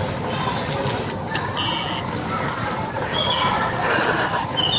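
Forest ambience: a steady, high-pitched insect drone, with a few short, scattered bird chirps.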